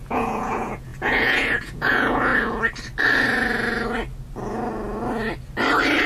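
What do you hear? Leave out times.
A puppy growling while play-fighting.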